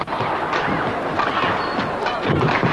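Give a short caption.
Badminton rally: sharp racket hits on the shuttlecock and players' footfalls on the court, irregularly spaced, over a low crowd murmur.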